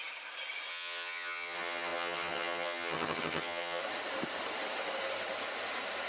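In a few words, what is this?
circular saw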